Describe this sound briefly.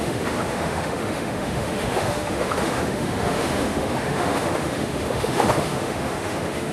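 Shallow seawater and surf rushing steadily, with wind on the microphone and the splashing of legs wading through the water; two louder splashes stand out.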